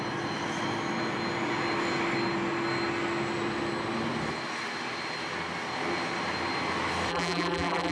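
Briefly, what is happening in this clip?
ATR 72-600 turboprop's Pratt & Whitney PW127 engine running with a steady turbine whine and hum.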